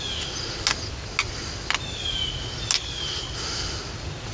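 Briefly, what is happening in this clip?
Four sharp clicks as an antler tine pressure-flakes the edge of a stone arrowhead, small flakes snapping off.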